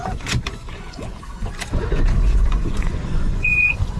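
Boat engine idling, with water and wind noise around the hull; the low rumble grows stronger about halfway through, with a few light knocks and one short high beep near the end.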